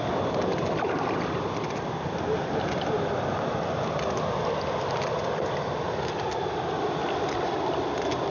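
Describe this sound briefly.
River water rushing steadily, with scattered sharp taps and clicks over it and a faint steady high tone above.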